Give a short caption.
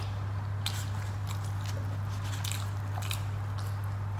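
Close-up mouth sounds of a person chewing and biting dal poori with potato curry, with irregular small wet clicks and smacks. A strong steady low hum runs underneath.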